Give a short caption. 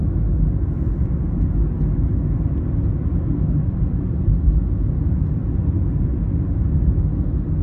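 Steady low rumble of a car driving at speed, heard inside the cabin: tyre and road noise with engine hum, even throughout.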